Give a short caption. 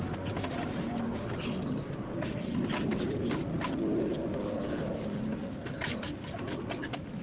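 A cloth rubbing and wiping over a scooter's front wheel and fork, with scattered light taps and clicks of handling.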